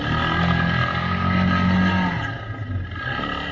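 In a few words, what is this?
ATV engine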